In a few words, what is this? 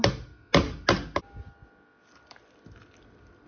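immersion blender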